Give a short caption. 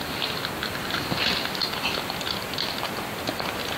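Four-week-old Maine Coon kitten eating dry kibble from a dish: faint, irregular crunches and clicks of chewing and kibble knocking against the dish.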